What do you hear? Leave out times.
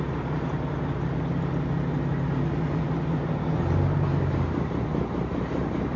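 International 9900 dump truck's diesel engine idling with a steady, rapid chug.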